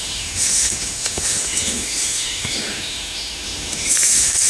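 Dry fallen leaves rustling as a mushroom is handled and someone moves across the leaf litter: a short rustle at the start, then louder crunching rustles from about four seconds in.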